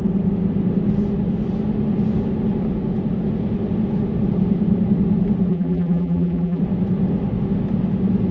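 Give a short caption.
Steady road and tyre noise inside a moving car's cabin, a constant low drone.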